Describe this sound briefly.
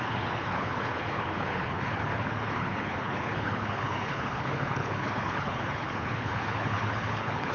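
Distant city traffic heard from high up: a steady rushing noise with a low hum underneath, unchanging throughout.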